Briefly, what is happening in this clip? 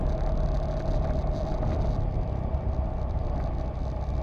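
Motorcycle riding along a street, its engine running steadily with a constant hum, under heavy wind rumble on the mounted camera's microphone.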